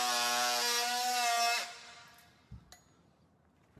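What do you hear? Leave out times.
Oscillating multi-tool running with a steady whine as its blade cuts a groove through glued-down hardwood flooring along the seam between boards.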